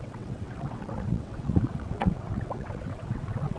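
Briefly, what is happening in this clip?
Water lapping and trickling against a canoe's hull as it moves along, with many small irregular splashes and drips.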